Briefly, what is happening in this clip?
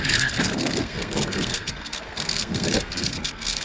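Bicycle rolling over a rough dirt trail: tyre rumble with rattles and knocks from the bike, and wind buffeting the microphone.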